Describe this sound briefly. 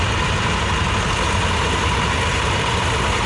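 Small diesel tractor engine running steadily at an even speed while pulling a plough.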